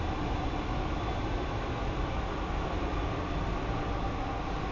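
Boiler-room plant running: a steady low mechanical drone with a hiss over it, no single event standing out.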